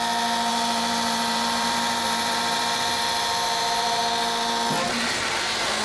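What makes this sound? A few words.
hydraulic press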